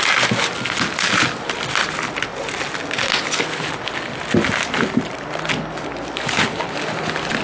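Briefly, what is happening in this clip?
Bubble wrap and plastic film crinkling and crackling as hands pull them off a pack of four butane gas canisters, in irregular sharp snaps.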